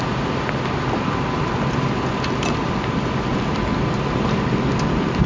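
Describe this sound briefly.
Storm wind buffeting the microphone over a steady hiss of rain.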